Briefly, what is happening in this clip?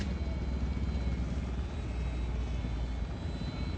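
An engine running steadily with a low, even rumble.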